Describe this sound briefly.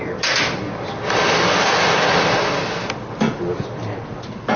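Oxy-fuel brazing torch being lit.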